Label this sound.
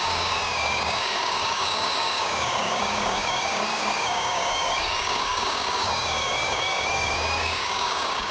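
chainsaw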